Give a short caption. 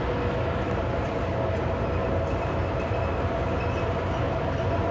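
Rubber-tyred automated airport people-mover train running steadily through a tunnel, heard from inside the car: a constant rumble with a steady motor hum.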